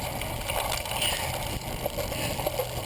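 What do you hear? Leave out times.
Wind buffeting a GoPro Hero 1 on a cyclocross bike riding fast over bumpy grass: a steady low rumble with the rattle of the bike over the ground.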